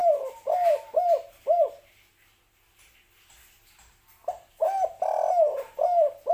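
Spotted dove (tekukur) cooing: two phrases about five seconds apart. Each is a short note, then a longer drawn-out coo, then three short arched coos.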